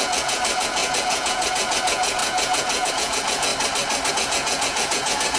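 Electric sewing machine running steadily, sewing a zigzag stitch along the edge of sheer fabric, its needle going in a fast, even rhythm.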